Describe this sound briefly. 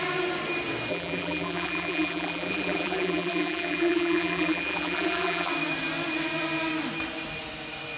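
Electric motors and propellers of small radio-controlled aircraft whining in flight, the pitch rising and falling as the throttle changes.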